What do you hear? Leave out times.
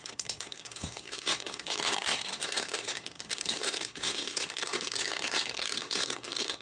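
Clear plastic packaging sleeve crinkling and tearing as a paintbrush is pulled out of it and handled.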